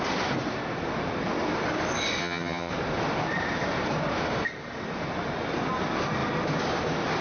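Electric tow tractors hauling trains of metal flower trolleys: a steady rumble and rattle of wheels and frames, with clicks and short wheel squeals now and then. The noise drops suddenly for a moment about two-thirds of the way through, then builds back up.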